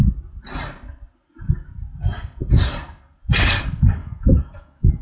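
Breathing close to the microphone: three audible breaths, with a few soft low thumps in between.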